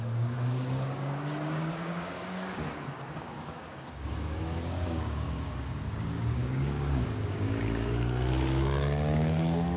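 Car engines accelerating hard, their pitch climbing, dropping back at gear changes, and climbing again. A deep rumble comes in about four seconds in, and the sound grows louder toward the end.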